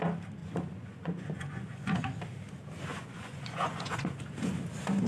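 Scattered light clicks and taps of wiring and a small circuit board being handled inside an opened CRT television chassis.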